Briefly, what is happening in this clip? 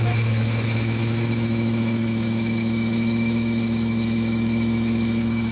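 Small gasoline engine of a carpet-cleaning machine running at a steady speed.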